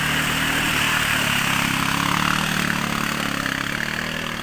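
Quad bike (ATV) engine running under load through deep mud, its pitch rising and falling with the throttle, over a steady hiss.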